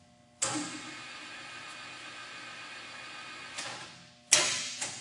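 Microweily TY-1340GHE metal lathe starting about half a second in and running with a steady whir for about three seconds, then stopping. Near the end there is a loud clunk with a second, smaller one just after, from the machine's controls being worked.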